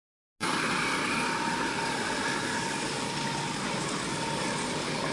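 Road traffic passing on a wet dirt road: steady engine noise and the hiss of tyres and water spray, starting suddenly after a moment of silence.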